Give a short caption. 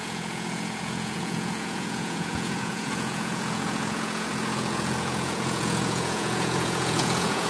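Mahindra Yuvo 275 DI tractor's diesel engine working under load as it drags a rotavator through dry soil, the engine's steady note mixed with the noise of the tines churning earth.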